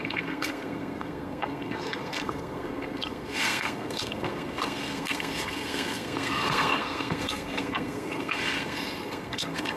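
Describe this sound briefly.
Close-up biting and chewing of a Hawaiian pizza wrap: irregular crunches of the crust and wet mouth clicks.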